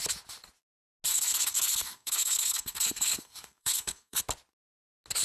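Pencil scratching on paper in a series of short bursts of strokes, with brief silences between them, as short straight lines are drawn.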